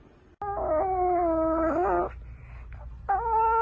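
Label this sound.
dog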